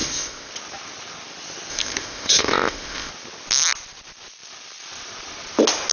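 Four short fart sounds: one about two and a half seconds in, another a second later, and a quick pair near the end.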